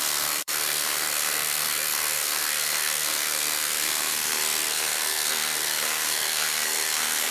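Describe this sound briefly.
Cordless Milwaukee impact driver hammering a 5/8-inch by 8-inch screw into a log round.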